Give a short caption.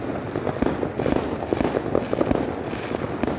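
Fireworks going off in a dense, continuous barrage of rapid bangs and crackling.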